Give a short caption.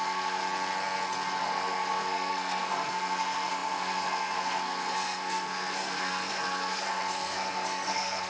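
Automatic key-cutting machine running: a steady motor whine with a strong high tone, while lower tones step and shift in pitch as the machine works through its cycle.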